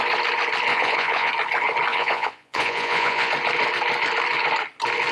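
Food processor motor running steadily with a whirring hum as it mixes cheesecake batter. It cuts out briefly twice, about halfway through and near the end, and starts again straight away each time.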